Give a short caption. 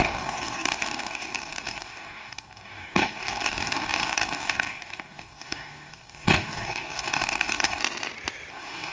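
An old consumer firework cake firing its shots one at a time.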